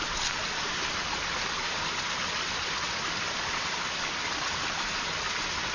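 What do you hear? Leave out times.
Woodland brook running steadily, with a few faint clicks and knocks.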